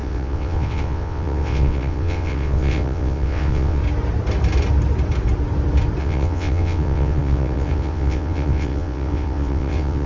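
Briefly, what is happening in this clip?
Interior running noise of a Nippori-Toneri Liner, a rubber-tyred automated guideway train, travelling along its concrete guideway: a steady low rumble with light clicks here and there.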